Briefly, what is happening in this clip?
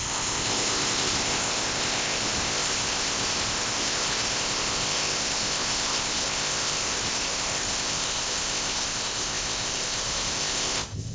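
CNC plasma cutter torch cutting through steel plate: a loud, steady hiss of the arc and air jet.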